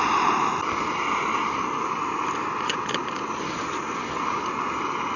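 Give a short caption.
Fire-Maple integrated canister gas stove burning steadily with a loud hiss as it heats water.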